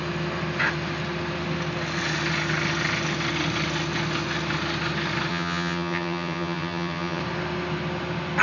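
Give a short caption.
Engine of a horizontal directional drilling rig running at a steady speed while the rig drives drill rod into the ground.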